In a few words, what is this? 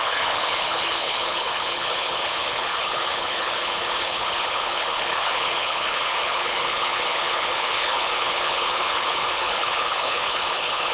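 CNC router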